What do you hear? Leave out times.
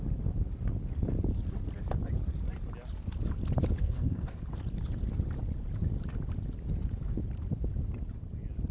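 Wind buffeting a camera microphone on an open boat.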